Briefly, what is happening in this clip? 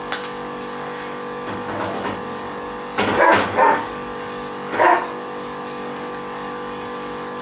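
Abyssinian kittens making about a dozen short, loud calls while gnawing raw chicken heads. The calls come singly and in quick pairs during the first two-thirds, over a steady background hum.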